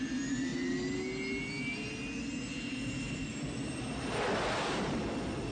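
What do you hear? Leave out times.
F-104 Starfighter jet engine on a takeoff run. A steady whine over a rumble.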